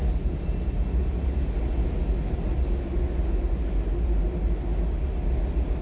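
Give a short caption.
Washington Metro 7000-series subway train heard from inside the car as it pulls out of a station and runs through a tunnel: a loud, steady rumble of wheels and running gear.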